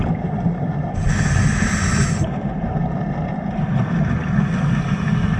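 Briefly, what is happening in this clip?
Scuba diver breathing through a regulator underwater.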